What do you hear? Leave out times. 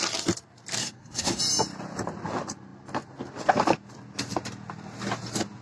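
Handling noises from unpacking a car alarm kit: irregular rustling, scraping and clicks of a cardboard box, packaging and a wiring harness being moved about.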